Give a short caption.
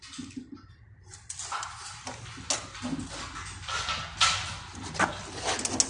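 Irregular knocks, clinks and scrapes of gypsum board pieces and hand tools being handled on a concrete floor.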